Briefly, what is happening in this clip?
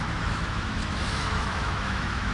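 Steady road traffic on a city street, cars running by with a constant low rumble. Dry fallen leaves rustle and crunch now and then as a dog sniffs and steps through them.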